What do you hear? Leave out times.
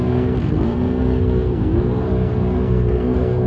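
Can-Am Renegade ATV engine running at a steady pitch, its revs briefly dipping and recovering a few times.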